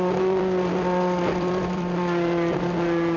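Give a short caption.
Interior sound of a Neon rally car's four-cylinder engine under hard throttle on a gravel stage, with road noise and stones rattling underneath.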